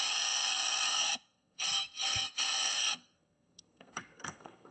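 Compressed air at 45 PSI hissing out through an opened valve of a small engine's cylinder head as it is turned over, showing the cam has the valve open: a loud rush of about a second and a half, then three shorter bursts. A few light clicks follow near the end.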